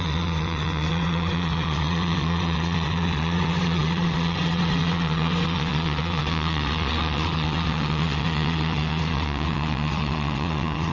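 Kubota M6040SU tractor's four-cylinder diesel engine running steadily under load while pulling a rotary tiller through flooded paddy mud. It grows louder toward the middle as the tractor comes close, then eases off slightly near the end.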